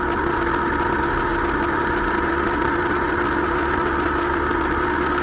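Small motorcycle engine running at a steady cruising speed, recorded on board the bike itself, its note holding even with no revving.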